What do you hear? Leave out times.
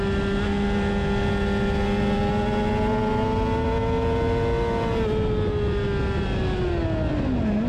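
Honda CBR600RR (PC40) inline-four engine at high revs, heard on board the bike at speed over a steady rush of wind. The note climbs, falls away through a long stretch of braking and downshifts.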